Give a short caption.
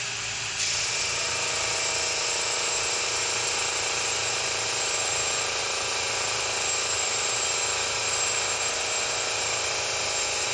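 Ryobi cordless drill spinning the sanding drum of a small homemade drum sander, with a dust-extraction vacuum running, as a thin wood strip is fed under the drum.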